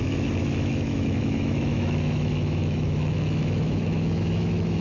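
A truck engine running steadily at low revs, loud and even, with a slight rise in pitch at the start.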